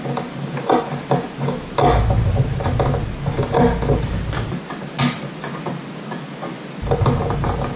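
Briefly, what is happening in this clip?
A hand screwdriver driving small quarter-inch Phillips wood screws into a wooden telescope base: irregular light clicks and ticks, with a few sharper taps now and then.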